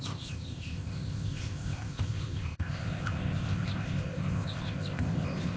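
Birds calling outdoors with short, scattered chirps over a steady low rumble.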